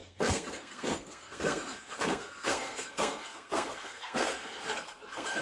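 Wire bird cage being jumped on and stomped flat under boots, a string of sharp crunching impacts about twice a second as the wire bends and folds.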